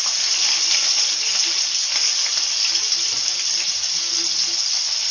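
Fish fillets sizzling in hot cooking oil in a frying pan as they are laid in, a steady hiss.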